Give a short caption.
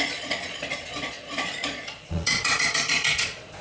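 Wire whisk beating a cornflour-and-water slurry in a ceramic plate, its wires ticking against the plate.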